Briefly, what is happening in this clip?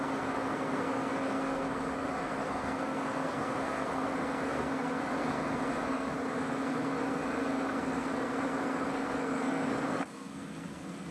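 Horizontal directional drilling rig running steadily under power.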